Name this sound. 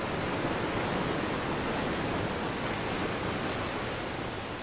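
water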